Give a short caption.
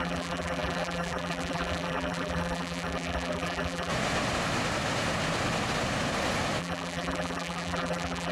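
Upper Falls of the Genesee River rushing, a steady, even roar of falling water that does not change.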